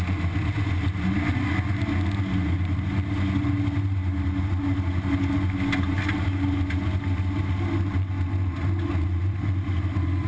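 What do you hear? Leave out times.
1991 Mazda Miata's 1.6-litre four-cylinder engine with stock exhaust, driven hard at track speed and heard from inside the cabin over a loud, steady low rumble of road and wind noise. The engine note rises and falls as the car accelerates and slows.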